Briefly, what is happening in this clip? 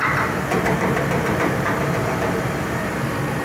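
Kolin window-type air conditioner running with a steady hum.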